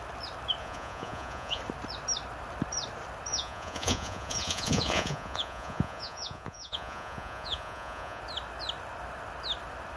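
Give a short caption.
Chicken chicks peeping: many short, high cheeps that drop in pitch, scattered throughout.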